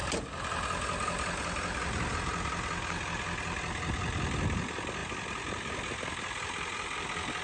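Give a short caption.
1995 Ford F-350's 7.3 Power Stroke turbo-diesel V8 idling steadily with a low, even rumble.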